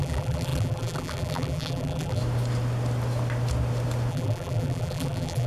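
A square sheet of origami paper being folded and creased by hand: scattered soft crinkles and ticks of paper, over a steady low hum.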